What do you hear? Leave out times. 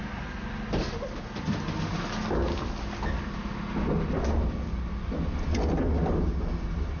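Dennis Elite refuse truck's diesel idling in a steady hum while large four-wheeled wheelie bins are handled beside it: repeated knocks and bangs of plastic lids dropping and bin bodies and wheels clattering.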